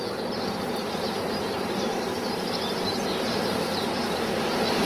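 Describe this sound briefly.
Strong wind rushing steadily, swelling a little now and then.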